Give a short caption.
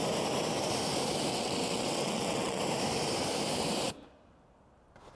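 Sharp clicking strokes that come faster and faster, typical of a pump-up sprayer being pumped.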